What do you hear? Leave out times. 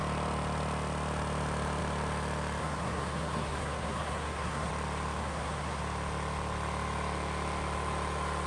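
Lifan 168F single-cylinder 200cc four-stroke engine running at a steady speed, its governor disconnected and the speed set by hand through a wire to the governor arm.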